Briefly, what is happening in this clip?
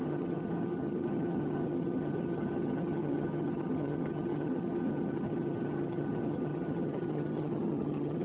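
Steady cabin noise inside an Airbus A320 on approach: the jet engines and rushing airflow make a constant deep rush, with a few faint steady whining tones above it.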